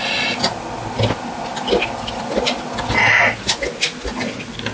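Small screwdriver turning a screw in a folding knife's handle: scattered faint metallic clicks and ticks as the bit works the screw, with a short soft hiss about three seconds in.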